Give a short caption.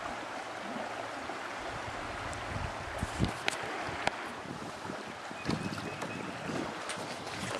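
Creek water running steadily as a kayak floats along.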